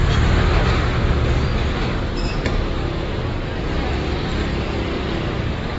Zhongzheng Rd., Hukou Township - Walking on the road
Walking on the road, Through the market, Traffic sound